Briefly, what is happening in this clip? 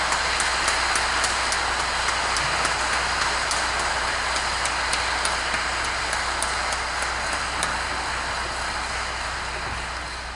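Congregation applauding steadily.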